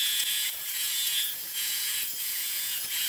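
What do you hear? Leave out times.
Power saw with a narrow blade cutting white plastic channel-letter strip.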